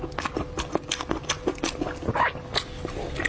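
Close-up wet chewing and lip-smacking as fatty braised pork is bitten and eaten, with many sharp, irregular mouth clicks several times a second.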